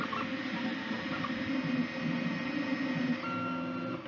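Two Trees SK1 CoreXY 3D printer printing at high speed: the stepper motors whine and change pitch with each rapid move over a steady fan hum. About three and a half seconds in, the motor sound settles into steady held tones, then drops quieter.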